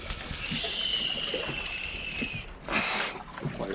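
Wind and sea noise on an open boat, a steady low rush. About a second in, a thin high whine starts and falls slightly in pitch over about two seconds. A short rush of noise follows near the end.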